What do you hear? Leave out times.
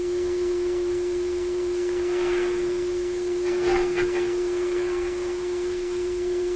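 Steady pure tone of about 330 Hz from an audio oscillator played through a horn loudspeaker, setting up a standing wave against a baffle.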